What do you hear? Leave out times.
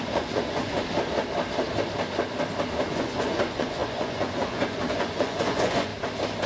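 A passenger train running at speed: steady rolling noise with the wheels clattering rhythmically over rail joints, and a few sharper clacks over switches and joints along the way.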